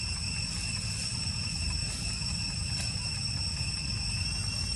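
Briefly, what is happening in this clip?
Steady high-pitched insect chorus, several unchanging tones held together, over a continuous low rumble.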